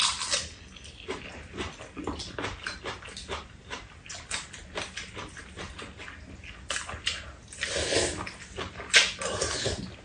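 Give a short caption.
Two people eating from a shared pan: chewing and slurping noodles, with spoons and chopsticks clicking against bowls and a metal tray.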